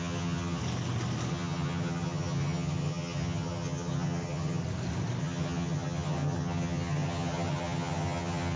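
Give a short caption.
Monster truck engines running at low speed as the trucks roll past, a loud, deep, steady engine tone that changes pitch only slightly.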